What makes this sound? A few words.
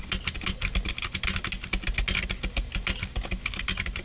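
mechanical keyboard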